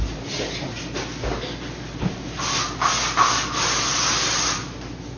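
A hissing spray in a few short spurts lasting about two seconds, with a few soft knocks before it and one after.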